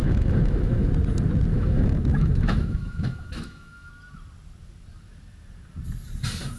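Bobsled roller coaster train rumbling loudly along its steel track. About two and a half seconds in, a sharp clack as it hits the brakes, and the noise falls away, with a brief steady whine. Near the end the rumble comes back with a hiss as the train rolls into the station.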